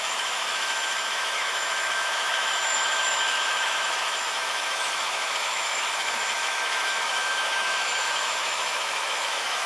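Steady faint hiss of outdoor background noise, with a thin, high, steady whine running through it.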